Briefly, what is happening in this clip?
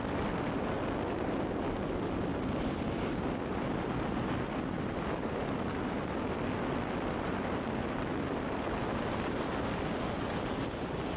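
A 2000 hp gas turbine in a racing jet boat running at speed. Its high whine slowly rises and falls with the throttle over a dense rush of water and wind.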